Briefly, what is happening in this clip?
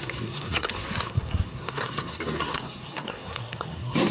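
Sheets of paper rustling and crinkling as they are unfolded and handled.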